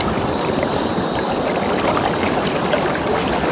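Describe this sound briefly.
Shallow river riffle rushing steadily over stones.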